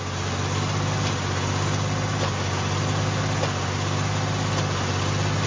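The engine of an old, rusted truck idling steadily at an even speed.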